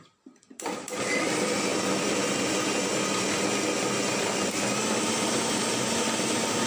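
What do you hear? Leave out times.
Usha food processor motor running steadily, mincing raw meat with onions, herbs and green chillies.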